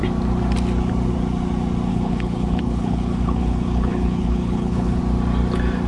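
Generator engine running steadily with an even, unchanging hum while it powers the boat's AC system through the shore-power cord.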